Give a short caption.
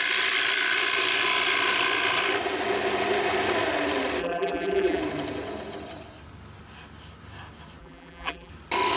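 A steel gouge cutting the face of a walnut plate spinning on a wood lathe: a steady rough scraping of the tool edge on the wood over the lathe's running.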